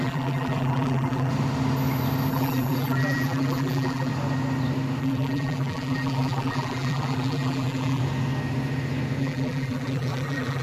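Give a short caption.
Heavy diesel engine idling steadily with a low hum.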